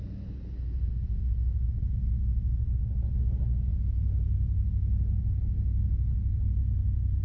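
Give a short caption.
Steady low rumble that dips briefly and returns.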